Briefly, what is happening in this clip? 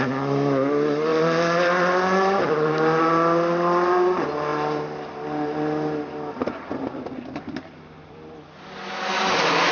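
Rally cars at competition pace: engines revving hard, climbing in pitch through the gears and falling off between pulls.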